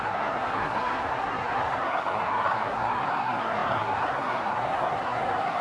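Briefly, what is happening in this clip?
Jet airliner engines at taxi power, a steady even rush.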